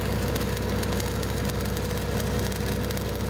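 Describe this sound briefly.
Steady crackle and hiss of a stick-welding arc burning an E8010 cellulose pipeline electrode on a downhill fill pass on steel pipe, over the steady hum of an engine-driven welding machine running.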